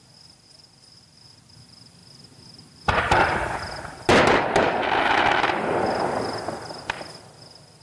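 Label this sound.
fireworks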